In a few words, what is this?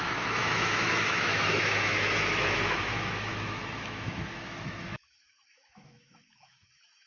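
truck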